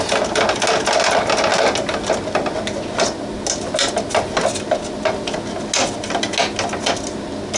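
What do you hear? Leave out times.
Irregular sharp metallic clicks and ticks of a screwdriver turning a screw through the Prusa i3 MK3's heatbed into a nylock nut, with metal tapping on the bed plate. The nut is not threading on cleanly.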